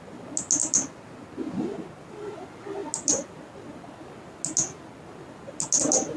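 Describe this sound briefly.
Computer mouse button clicking.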